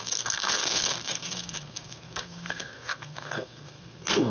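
Plastic shrink wrap being torn and crumpled off a Blu-ray case. The crinkling is densest in the first second and a half, then turns to scattered crinkles, with one sharp click near the end.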